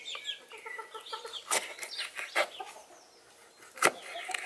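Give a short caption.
Kitchen knife slicing a green bell pepper on a wooden cutting board: sharp, irregular cuts through the pepper onto the board.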